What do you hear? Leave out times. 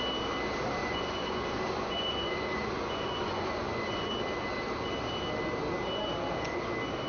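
City bus's diesel engine running as the bus pulls out of its bay.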